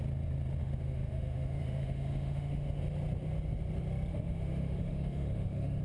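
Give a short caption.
Motorcycle engine running steadily under way, its pitch rising and falling a little with the throttle, close to a camera mounted on the bike.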